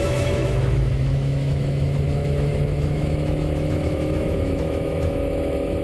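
Boat engine running steadily under way, heard from inside the boat's cabin, with a low hum whose pitch drifts slightly.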